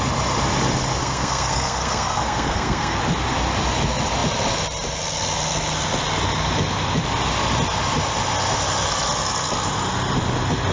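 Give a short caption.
Steady running of a CP class 1960 diesel locomotive at the head of a freight train.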